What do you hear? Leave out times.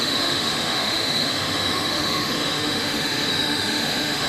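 Steady drone of chiller plant machinery: Trane screw chillers and vertical inline chilled-water pumps running together. A few steady tones ride over the even hum and do not change.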